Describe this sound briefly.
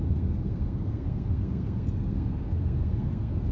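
Steady low rumble of road and engine noise inside a car's cabin while driving in highway traffic.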